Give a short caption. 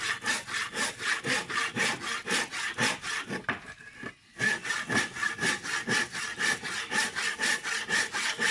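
Handsaw cutting through a hardwood board with fast, even back-and-forth strokes.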